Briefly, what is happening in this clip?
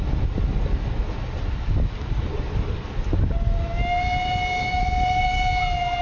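Historic train running, its wheels rumbling and clattering on the track.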